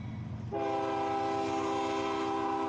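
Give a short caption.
CSX diesel locomotive's multi-chime air horn sounding four long blasts as the train approaches, over the steady rumble of the diesel engine.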